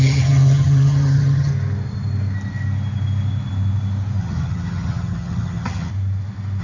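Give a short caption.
Diesel freight locomotives throttling up to pull a stopped train back up to speed: a steady low engine drone that swells and dips.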